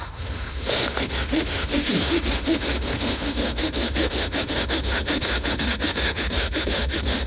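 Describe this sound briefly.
Rapid, even back-and-forth rasping strokes, like a hand saw cutting wood.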